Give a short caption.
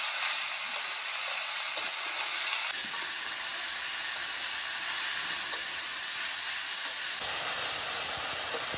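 Dry fish and leafy greens sizzling in hot oil in a metal kadai, a steady hiss with the occasional light scrape of a steel spatula as they are stirred.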